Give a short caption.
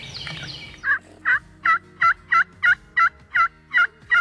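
Wild turkey calling: a rattling gobble.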